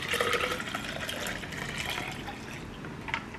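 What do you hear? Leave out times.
Chocolate drink poured from a plastic jug into a tall plastic tumbler.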